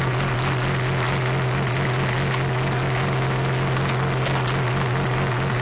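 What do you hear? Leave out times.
Sport motorcycle riding at speed on a race track, picked up by a bike-mounted action camera: a loud, steady low drone mixed with noise that does not let up.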